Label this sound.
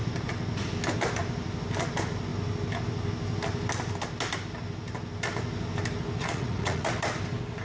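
hand tool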